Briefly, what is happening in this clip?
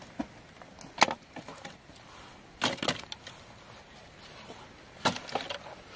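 Dry twigs and brushwood being snapped and handled.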